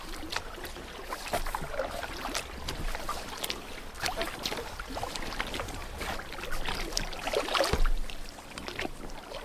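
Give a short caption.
Water lapping and trickling against a kayak, with small irregular splashes.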